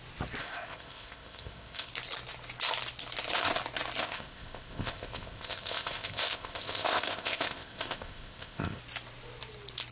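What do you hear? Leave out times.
Baseball card pack wrappers being torn open and crinkled by hand: an irregular run of sharp crackles and rips.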